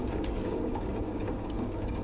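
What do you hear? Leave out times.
AEG Lavamat 8000 Series front-loading washing machine in its 60 °C main wash: the drum motor hums steadily while towels and socks tumble through the wash water with many small clicks and splashes.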